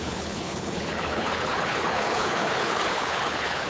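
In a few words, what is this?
waves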